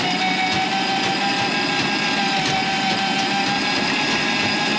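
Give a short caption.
Electric drain-cleaning machine running steadily, its motor pitch wavering slightly under load while it clears a grease-clogged kitchen drain line.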